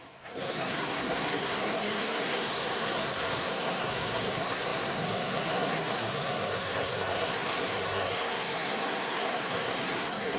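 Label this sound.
two-stroke engine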